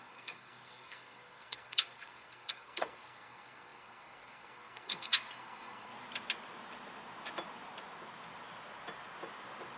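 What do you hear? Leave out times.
Scattered, irregular sharp metal clicks and taps as a brake caliper bracket is handled against the hub and its mounting bolt is started by hand.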